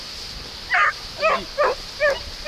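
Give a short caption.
A dog yelping while following a wild boar scent trail.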